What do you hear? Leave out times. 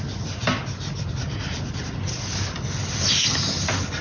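Pencil scratching on paper in faint, short drawing strokes.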